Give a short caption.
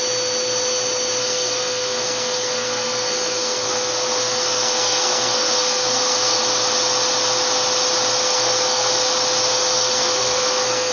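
Vacuum cleaner running with a steady whine and rushing air.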